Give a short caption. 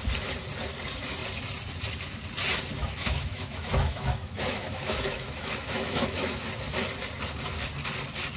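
Kitchen tap running steadily into a stainless steel sink while plastic-wrapped salad bags are rinsed under it, with crinkling plastic and scattered sharp knocks and clatters against the sink.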